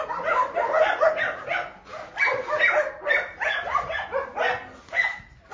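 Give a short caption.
Many kennelled dogs barking at once, a dense, overlapping chorus with a couple of short lulls.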